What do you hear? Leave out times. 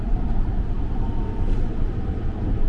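Steady low rumble of the Sunrise Express sleeper train running, heard from inside the carriage.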